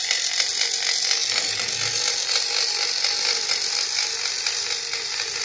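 Small electric oil pump running, with a fast, steady mechanical ticking as it pumps two-stroke oil to the engine.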